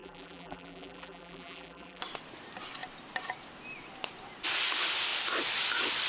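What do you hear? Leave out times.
A kitchen knife slicing cherry tomatoes, tapping sharply on a wooden cutting board.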